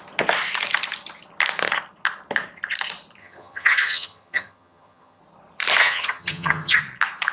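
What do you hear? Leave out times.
A Bengal cat crunching hard dried cod: many short, crisp bites and crunches in quick clusters.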